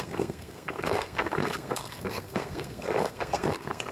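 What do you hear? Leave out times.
Close-miked eating.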